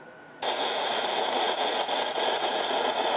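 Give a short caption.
Gasless flux-cored MIG welding arc crackling on 4 mm mild steel plate.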